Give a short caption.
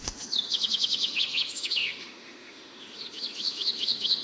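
Common nightingale singing.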